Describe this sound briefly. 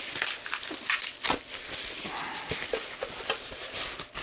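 Packaging crinkling and rustling as a boxed power supply is handled and lifted out of its box.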